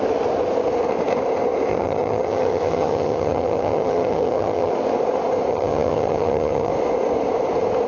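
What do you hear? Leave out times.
Skateboard wheels rolling fast on asphalt, a steady rumbling roar.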